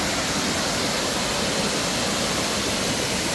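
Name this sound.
waterfall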